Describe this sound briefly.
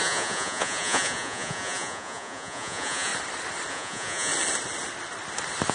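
Tall grass rustling and brushing as someone pushes through it on foot, a hiss that swells and fades with each stride, with a few sharp snaps of stems or twigs.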